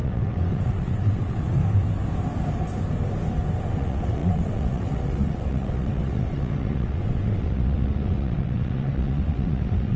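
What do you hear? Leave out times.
Steady rumble and wheel-on-rail noise heard from inside a Kinki Sharyo SLRV light rail car as it runs along the track.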